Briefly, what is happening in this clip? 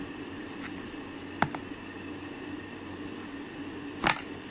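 Plastic modelling-clay tools tapping on a plastic toy tray.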